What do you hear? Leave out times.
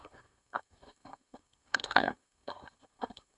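Plastic liner-lock strip being pressed into a pool's coping track over the vinyl liner: scattered sharp clicks and short crunching scrapes.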